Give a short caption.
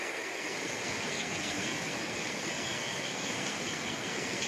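Steady, low wash of sea and light wind below a cliff.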